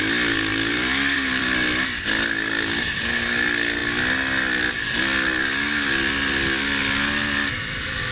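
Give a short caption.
KTM single-cylinder four-stroke dirt bike engines revving up and down under throttle, over and over.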